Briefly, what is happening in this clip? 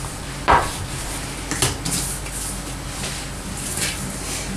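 Hands dividing a block of pastry dough on an oilcloth-covered table: scattered soft rustles and small clicks.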